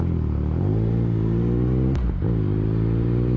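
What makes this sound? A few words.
motorcycle engine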